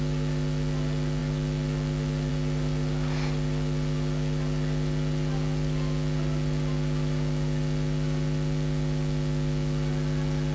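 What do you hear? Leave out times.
Steady electrical mains hum with a stack of buzzy overtones, from the sound system or recording chain.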